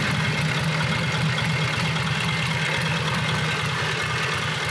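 1942 Harley-Davidson UL's 74-cubic-inch flathead V-twin idling steadily and quiet, freshly restored and warmed up.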